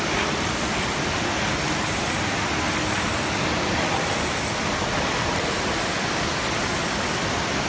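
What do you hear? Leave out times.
Steady, unbroken roar of a waterfall: the dense rush of falling water at Niagara Falls.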